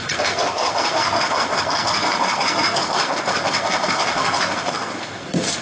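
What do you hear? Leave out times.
Scratching the coating off a £1 scratch card.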